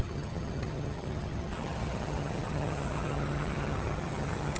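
Steady rushing of a shallow river's riffles and rapids.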